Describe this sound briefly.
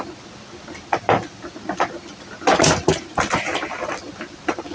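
Scissors cutting tape on a cardboard box, and the box being handled: scattered faint clicks and snips.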